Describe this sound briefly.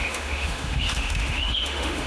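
Birds chirping.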